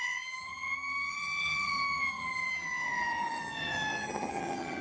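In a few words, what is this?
siren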